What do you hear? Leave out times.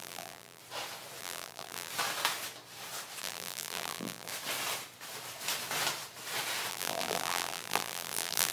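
A thin protective guitar cover rustling and crinkling, on and off, as an electric guitar is slid out of it and the cover is put down.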